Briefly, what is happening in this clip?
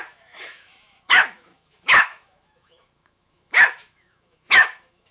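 Four-month-old Yorkshire Terrier puppy barking playfully: six short, sharp barks spaced unevenly, with the longest pause before the last one.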